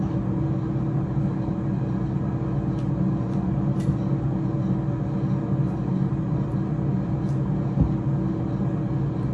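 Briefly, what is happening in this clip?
A steady machine hum with several fixed tones runs throughout.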